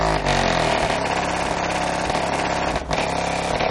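Two AQ HDC3 15-inch subwoofers on an AQ 3500D amplifier playing loud bass, heard from outside the vehicle as a continuous buzzing drone, with a short dip about three seconds in.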